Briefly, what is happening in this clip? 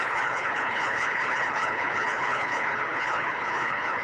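A large flock of geese calling in flight.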